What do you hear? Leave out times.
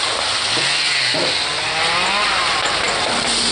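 Tractor engine running.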